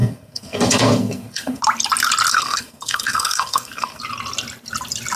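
Water poured from a cup into a shallow water dish, splashing and trickling. Two sharp knocks come about half a second and just over half a second in, before the pouring.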